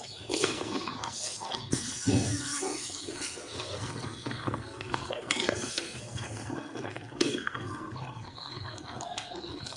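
Metal spoon stirring thick crab masala curry in a metal pot, with irregular scrapes and clinks against the pot and wet stirring sounds.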